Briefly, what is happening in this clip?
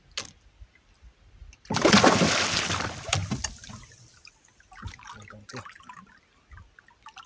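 Hooked bigeye trevally thrashing at the surface beside the boat, throwing up spray.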